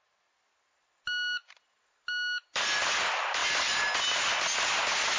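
Shot timer sounding two short beeps, then a fast string of pistol shots at steel plate targets for about three seconds, with the plates clanging on hits, the echo fading away near the end.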